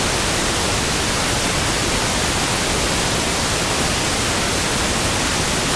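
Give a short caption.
Television static: a steady, even hiss of white noise, brightest in the treble.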